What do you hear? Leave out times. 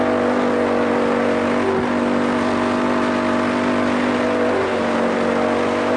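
Straight-piped 2018 Polaris RZR Turbo S's turbocharged twin-cylinder engine, heard from the cab while driving.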